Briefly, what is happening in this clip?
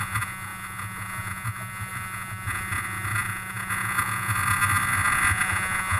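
Wind rushing over the microphone of a moving motorcycle, with the motorcycle's engine running steadily underneath.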